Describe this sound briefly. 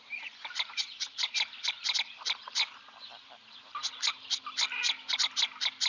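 Northern shoveler calling.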